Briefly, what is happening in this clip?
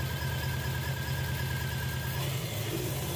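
Subaru EJ20 turbocharged flat-four engine running at idle.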